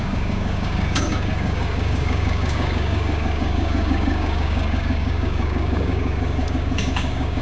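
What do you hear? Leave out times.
Vehicle engine running steadily with a low rumble.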